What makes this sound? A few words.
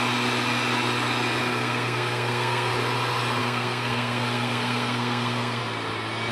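engine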